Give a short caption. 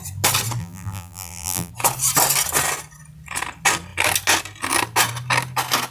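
Scissors snipping through a thin sheet of shrink plastic, a long irregular run of short, sharp cuts.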